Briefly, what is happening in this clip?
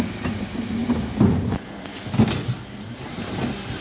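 Mercedes-Benz Econic refuse truck with a Terberg Olympus rear-loader body, its diesel engine and hydraulics running as the rear bin lift raises and tips two blue wheelie bins of mixed recycling.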